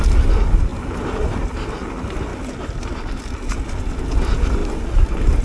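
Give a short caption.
Wind noise on the microphone and mountain bike tyres rolling over a dirt singletrack at speed, with a few sharp knocks and rattles from the bike.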